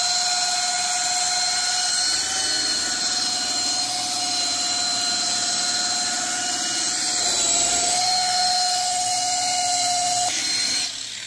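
Rotary polisher with a wool pad running steadily on a painted panel, cutting compound, with a steady whine. About ten seconds in it is switched off and winds down, its pitch falling away.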